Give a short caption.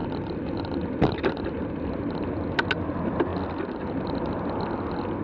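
Steady road and wind noise from a bicycle-mounted camera while riding, with a few sharp clicks and knocks scattered through it.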